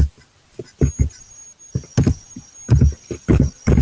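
Computer keyboard being typed on: short, thumpy keystrokes at an uneven pace, with a pause of most of a second before the middle.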